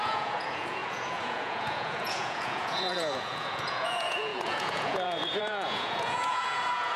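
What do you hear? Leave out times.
Indoor volleyball rally in a busy, echoing sports hall: ball contacts and sneakers squeaking on the court floor, with players and spectators calling out.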